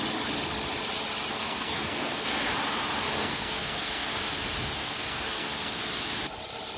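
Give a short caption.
Hiss of a CEMSA PWF2021 high-pressure washer's lance spraying water against a truck's cab, with a steady low hum underneath.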